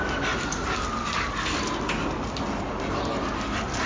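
A siren wailing in the distance: one long, smooth high tone that peaks early and then slowly falls and fades near the end, over a steady low hum of outdoor noise.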